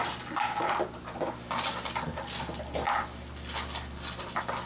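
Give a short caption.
Plastic toy train track pieces clicking and clattering as they are handled and fitted together, with a few short high-pitched squeaks.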